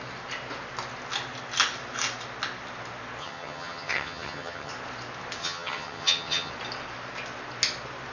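Eating crispy fried croaker fish by hand: irregular crackles and crunches as the fried fish is bitten, chewed and pulled apart, with a few louder snaps about one and a half seconds in and again near the end. A low steady hum lies underneath.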